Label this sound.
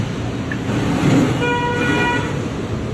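vehicle horn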